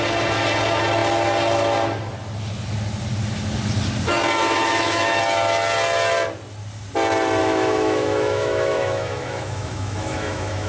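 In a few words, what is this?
train horn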